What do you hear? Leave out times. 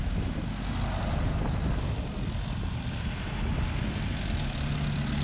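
Farm tractor's four-cylinder diesel engine running hard under load while pushing soil, a dense low rumble.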